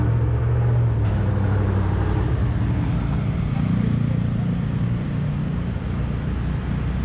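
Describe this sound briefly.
Vehicle engine running while driving at low street speed, its pitch rising and falling several times as it speeds up and eases off, over steady road and wind noise.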